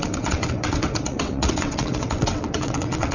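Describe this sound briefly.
Continuous typing on the backlit keys of an Inateck KB02006 keyboard case for the iPad Pro 12.9: a dense, irregular run of light key clicks, over a steady low hum.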